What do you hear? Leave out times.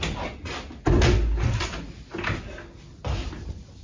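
A series of knocks and bumps against a wooden panelled door.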